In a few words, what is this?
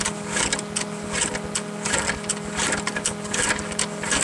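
plastic toys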